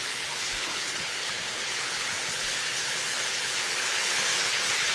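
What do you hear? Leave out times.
O-gauge model train led by a Williams EMD GP9 locomotive running on track.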